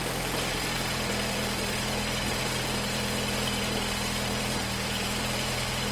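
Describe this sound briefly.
Mini Cooper S 1.6-litre turbocharged four-cylinder engine starting.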